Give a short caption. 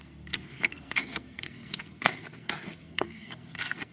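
Flat body-filler spreader scraping across freshly applied filler on a car's sheet-metal bumper corner, in a run of short, irregular strokes as the filler is smoothed.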